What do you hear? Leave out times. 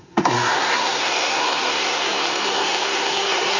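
SawStop JSS jobsite table saw's universal motor switching on.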